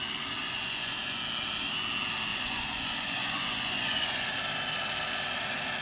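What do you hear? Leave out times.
A handheld electric power tool and the hose-connected dust extractor beside it running steadily while working a large wood slab.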